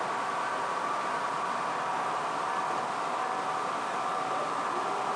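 Steady rolling noise of a long model freight train passing close by, its wheels running on the rails, with a faint steady whine.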